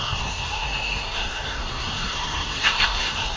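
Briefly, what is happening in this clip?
Small handheld rotary tool running at high speed, its bit boring out the inside of a rubber O-ring seal to widen it for a fuel injector. It makes a steady high whine that dips in pitch a few times and recovers.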